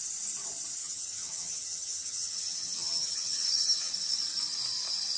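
A steady high-pitched hiss, with a faint tone inside it that slides slowly downward.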